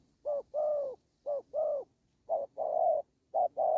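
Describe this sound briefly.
Spotted dove cooing.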